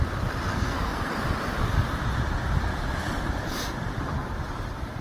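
Wind buffeting the phone's microphone in an uneven low rumble, over a steady wash of sea surf against breakwater boulders. A brief high click about three and a half seconds in.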